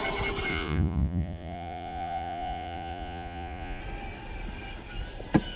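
Traxxas TRX-4M RC crawler's electric motor and gears whining steadily as it drives through snow, the pitch stepping up about half a second in and rising a little just after. A single sharp click near the end.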